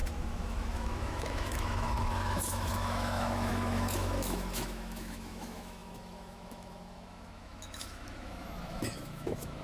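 A motor vehicle passing close by: a low engine rumble that swells and then fades about four and a half seconds in. A few sharp clinks follow near the end, as ice goes into a glass.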